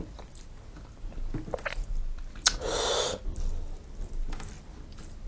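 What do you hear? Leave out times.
Chewing of rice mixed with lentil dal, chicken and greens eaten by hand, with soft squishing as fingers mix the rice on the plate.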